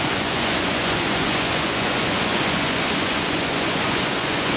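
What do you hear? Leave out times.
Glacier-fed Trümmelbach Falls: meltwater rushing and churning through a narrow rock gorge, a loud, steady rush of water with no breaks.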